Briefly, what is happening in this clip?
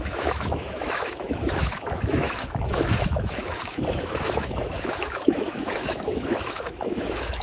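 Bare feet wading through shallow seawater, splashing and sloshing in quick, uneven strokes.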